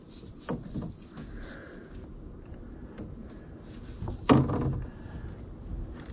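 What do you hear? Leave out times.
PVC drain pipe being handled and fitted into a joint overhead.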